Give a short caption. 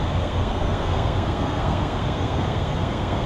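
Jet airliner with rear-mounted engines at takeoff power on its takeoff roll, a steady loud rush with a deep rumble underneath.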